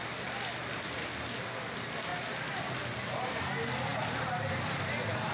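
Steady hiss of rain with indistinct voices, which get louder about three seconds in.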